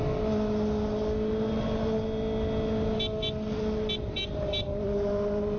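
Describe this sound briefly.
Kawasaki ZX-25R's 249 cc inline-four engine running through an SC-Project titanium exhaust at highway cruising speed, a steady high-pitched drone with wind rush.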